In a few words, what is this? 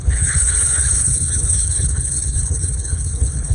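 car engine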